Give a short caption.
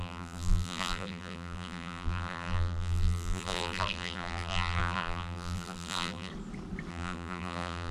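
Stand-up paddleboard paddle stroking through calm lake water.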